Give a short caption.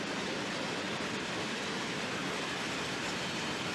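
Goods train of covered and hopper wagons rolling past, a steady rushing noise of wheels on rail.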